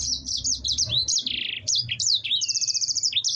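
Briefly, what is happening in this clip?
Caged sanger finch singing hard and without let-up: long rolling runs of rapid high chirps, trills and down-slurred notes.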